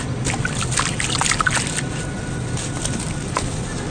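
A dry charcoal-and-sand block being squeezed and crumbled by hand. A cluster of gritty crackles and crunches about a second in, and a single sharp crack near the end, as lumps and powder fall away.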